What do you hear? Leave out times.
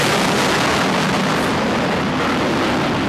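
Jet roar of the Frecce Tricolore's Aermacchi MB-339 jets passing overhead in formation.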